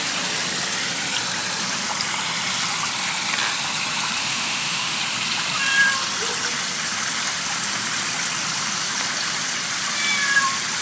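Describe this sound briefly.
Tabby cat meowing: about seven short, separate meows spread out, several falling in pitch.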